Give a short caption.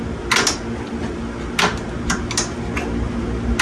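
About eight sharp clicks and taps at irregular intervals, from hands-on work around a Harley-Davidson's left footboard and new shift linkage, over a steady low hum.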